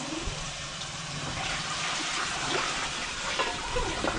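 Water poured from a plastic jug into a pot of boiling water on a wood-fired stove, splashing steadily into the pot.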